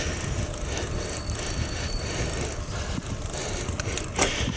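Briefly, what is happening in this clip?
Wind rushing over the microphone and tyre noise from a bicycle riding along a trail.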